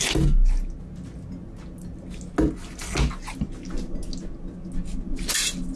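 Scissors snipping noodles in a bowl of cold noodle soup about half a second in, then chopsticks stirring the noodles through the icy broth. The broth drips and splashes, with sharp clicks a little under three seconds in and again just after three seconds, and a short splash near the end.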